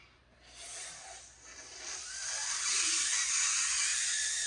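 A man blowing hard through a small hole in an ostrich egg to force the yolk and white out of a hole at the other end, a rushing hiss of breath and air. It comes in faintly, grows about two seconds in and then holds steady.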